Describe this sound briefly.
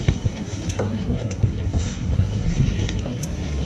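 Steady low rumble of a small boat on the water, with wind and water noise and a few small clicks.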